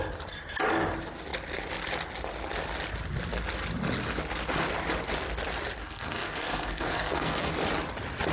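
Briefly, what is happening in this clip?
Scissors cutting through a plastic courier mailer while the plastic crinkles and rustles, with irregular sharp snaps and crackles.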